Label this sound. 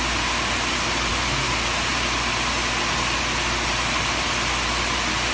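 background noise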